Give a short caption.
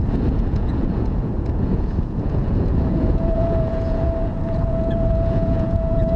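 Wind buffeting a GoPro camera's microphone over the low rumble of a mountain bike rolling along a bumpy grass-and-dirt singletrack.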